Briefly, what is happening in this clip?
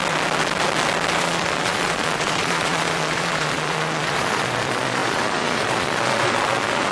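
Turbocharged engine of an open-cockpit track car at speed, its steady note under heavy wind rush over the onboard microphone.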